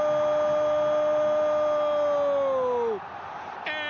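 A football commentator's long drawn-out goal shout, "gooool", held on one steady note over crowd noise. The note drops in pitch and breaks off about three seconds in, and a new shout starts just before the end.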